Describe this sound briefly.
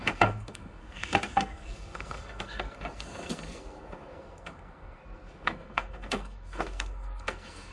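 Scattered light clicks, taps and knocks of a screwdriver and fingers working a rubber well nut through the hole in a motorcycle fairing and plastic screen, with the plastic panels flexing and knocking together.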